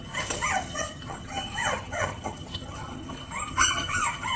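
A litter of three-week-old American bully puppies whimpering and squealing: many short, high cries that rise and fall, several overlapping, with the loudest cluster about three and a half seconds in.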